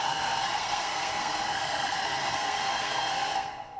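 An 1875-watt handheld hair dryer runs steadily, heat-setting freshly sprayed airbrush paint. It is switched off a little before the end and winds down.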